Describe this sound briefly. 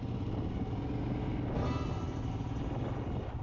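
Royal Enfield Himalayan's single-cylinder engine running at low speed as the motorcycle rolls into a car park, with a steady low engine note.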